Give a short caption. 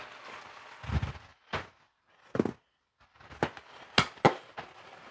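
A spatula scraping and clacking in a skillet as shredded cabbage is tossed, over a faint sizzle.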